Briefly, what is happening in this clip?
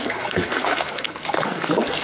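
Kayak paddling: paddle blades dipping and splashing in the water in an uneven rhythm, with several sharp knocks in between.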